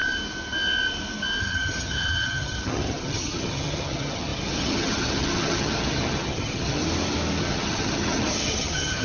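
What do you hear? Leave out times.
Wheel loader's diesel engine running under load, swelling and easing as it pushes compost.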